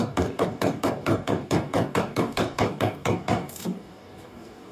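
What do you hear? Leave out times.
A mallet striking the handle of a carving gouge, driving it into a birch log to hollow out a bowl.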